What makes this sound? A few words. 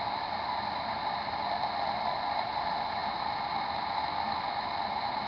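room tone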